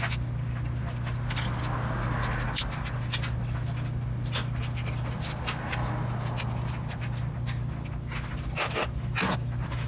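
A metal tool scratching and scraping against a white plastic part, in two short stretches, with small handling clicks throughout and a few sharp knocks about eight and a half seconds in. A steady low hum runs underneath.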